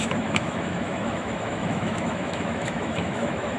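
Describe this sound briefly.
Strip of craft paper being creased by hand into fan folds, a few short sharp paper crackles over a steady background rush.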